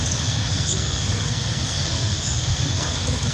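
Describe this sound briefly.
Outdoor ambience.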